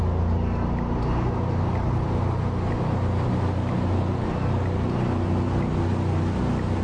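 Jet boat's engine running hard at speed, a steady low drone, with water rushing past the hull.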